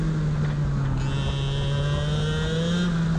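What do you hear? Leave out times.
IAME X30 125cc two-stroke kart engine at racing speed. Its pitch climbs steadily on the straights and drops sharply under braking into corners, several times over.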